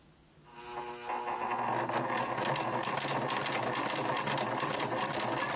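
Electric sewing machine starting up about a second in, speeding up over the next second and then stitching steadily at a fast rate with rapid needle clicks, sewing binding tape onto fabric through a tape binding presser foot.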